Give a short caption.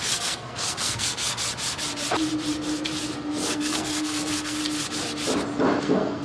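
Wet sandpaper rubbing back and forth by hand on a gelcoat part.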